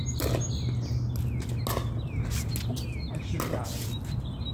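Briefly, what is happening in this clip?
Pickleball paddles striking a plastic ball in a doubles rally: sharp pops at uneven intervals.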